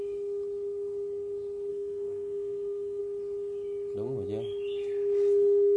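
A steady 400 Hz calibration tone from a Nakamichi ZX-7 cassette deck, played while the deck's record and playback level is being checked and adjusted. The tone gets louder about four and a half seconds in.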